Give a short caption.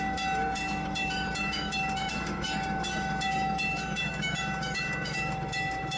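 Italian level-crossing warning bell ringing in rapid, even strokes while the half-barriers are down and the red light shows: the crossing is closed for an approaching train.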